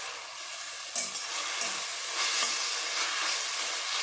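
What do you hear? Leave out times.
Vegetables and sauce sizzling in a hot pan as they are stirred, with a steady hiss and a few light knocks and scrapes of the stirring utensil against the pan.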